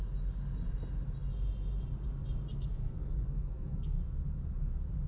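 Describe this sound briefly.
Car on the road: a steady low rumble of engine and road noise.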